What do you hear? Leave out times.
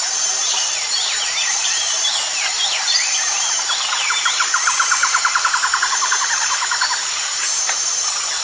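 Nature ambience of insects and birds: a steady, high, regular insect chirring.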